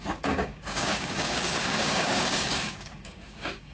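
Packaging being handled: a sharp knock about half a second in, then about two seconds of steady crinkling rustle, and a small click near the end.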